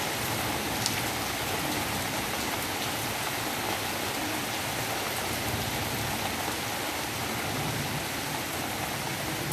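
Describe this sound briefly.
Steady rain falling on broad papaya leaves and garden plants, an even hiss throughout.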